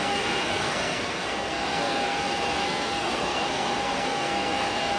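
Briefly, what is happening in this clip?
Airliner engines on the runway.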